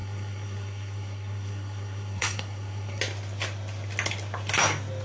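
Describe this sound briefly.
Plastic spice jar being handled and its flip-top cap snapped open.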